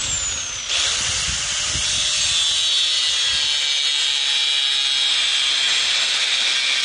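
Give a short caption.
DeWalt angle grinder cutting rusty sheet steel.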